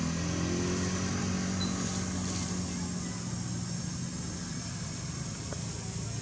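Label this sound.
engine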